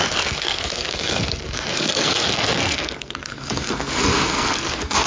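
Plastic bubble wrap crinkling and rustling against a cardboard box as packed parts are handled, with many small crackles.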